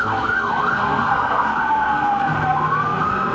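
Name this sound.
siren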